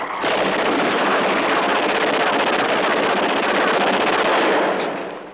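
Film soundtrack of a shootout: many guns firing at once in a dense, unbroken barrage of rapid shots, which dies away near the end.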